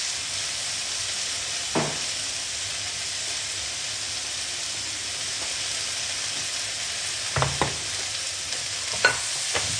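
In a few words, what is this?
frying pan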